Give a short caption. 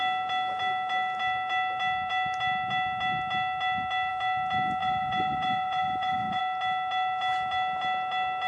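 Railway level-crossing warning bells ringing steadily with a regular pulse while a GO train rumbles through the station.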